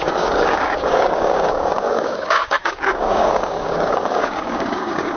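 Skateboard wheels rolling over rough concrete, a steady grinding rumble. About halfway through the rumble briefly drops out, with a few sharp clacks.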